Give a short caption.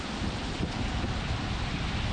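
Hurricane downpour: a steady loud rush of heavy rain with strong gusting wind, the gusts buffeting the microphone as a rumbling roar underneath.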